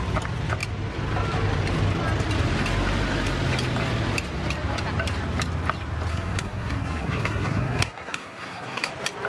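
Wooden pestle knocking in a clay mortar and a knife cutting ingredients over it: irregular sharp clicks and knocks, over a steady low engine rumble of street traffic that cuts off about seven and a half seconds in.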